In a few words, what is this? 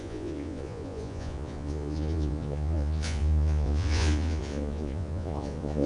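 pigeon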